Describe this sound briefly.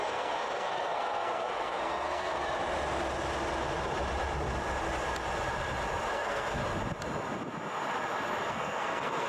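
Class 67 diesel-electric locomotives, with EMD 710 two-stroke V12 engines, hauling a rake of Pullman coaches past at speed.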